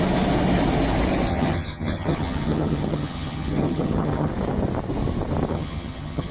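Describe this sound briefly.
An Infrabel class 62 diesel locomotive, with a two-stroke EMD V12 engine, running light. It draws near, passes and pulls away.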